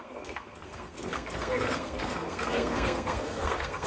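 Plastic wheels of a child's baby walker rolling across a hard floor, a steady rumbling noise that grows louder about a second in as the walker picks up speed.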